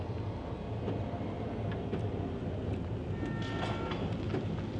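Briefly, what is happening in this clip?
Train rolling along the track.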